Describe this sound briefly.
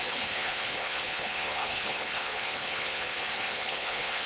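Chevalier 2040MV CNC vertical machining center running.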